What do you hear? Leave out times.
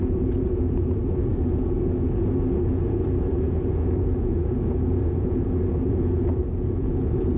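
Steady loud wind and road rumble on the microphone of an action camera riding on a road bike at speed, with a few faint ticks.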